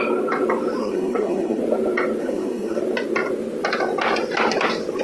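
Light clicks and taps inside a car, several close together about four seconds in, over a steady low hum in the cabin.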